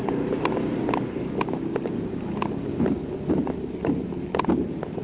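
A motorcycle engine running at low speed as the bike rolls slowly, with irregular sharp clicks about once or twice a second.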